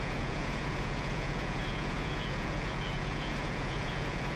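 Fire engine running, a loud, steady engine drone with a constant low hum.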